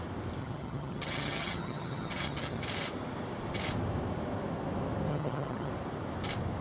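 Bamboo leaves rustling in about six short bursts as a kitten gnaws and tugs at them, with a steady low rumble underneath.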